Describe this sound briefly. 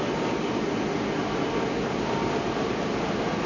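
Great Lakes freighter's main diesel engine running in the engine room: a loud, steady, dense machinery din with a fast low throb and thin, steady whines above it.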